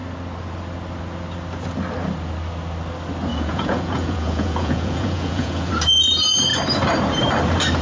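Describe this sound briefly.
CAT 345D crawler excavator's diesel engine running while the machine slews and travels on concrete.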